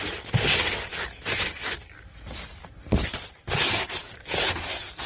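Cloth shop rags rustling and scraping as they are handled and packed around a fuel line fitting, with a soft thump about half a second in and a sharper knock about three seconds in.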